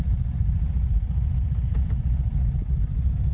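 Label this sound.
motorcycle engine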